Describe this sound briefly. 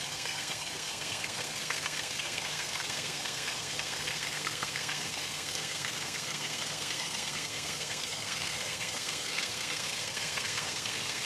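Steady, faint, rain-like hiss of water with fine crackles through it and a low hum underneath.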